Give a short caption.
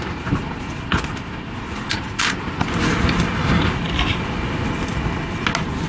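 A thin pick poking and scraping in a hole in an old hammer drill's rusted housing.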